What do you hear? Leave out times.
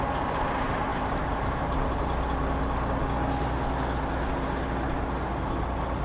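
Semi-truck diesel engine running steadily close by, a constant low drone with a steady hum.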